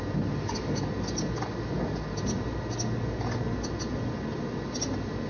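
Computer mouse clicking about ten times, short sharp clicks often in quick pairs, over a steady low hum.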